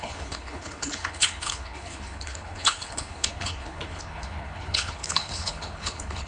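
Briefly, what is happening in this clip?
Eating utensils clicking and scraping against bowls and plates at irregular moments, with chewing in between, over a steady low hum.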